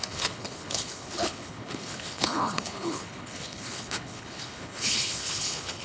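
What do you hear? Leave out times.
Camping gear being handled up close.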